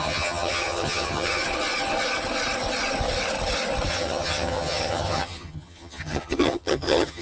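Hand ice auger grinding steadily as its blades cut down into solid river ice. The drilling stops abruptly about five and a half seconds in, followed by a few short knocks and scrapes.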